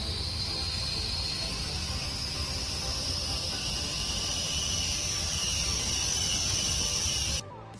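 Small toy camera quadcopter's motors and propellers whining as it lifts off, the pitch slowly rising, with wind rumbling on the microphone. The whine cuts off near the end.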